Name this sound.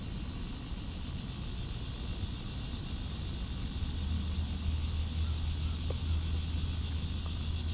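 insects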